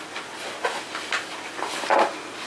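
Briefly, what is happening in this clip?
A cat wrestling a cloth kicking toy on a wooden floor, clutching, biting and kicking at it: irregular scuffs, rustles and soft knocks in clusters with short pauses between.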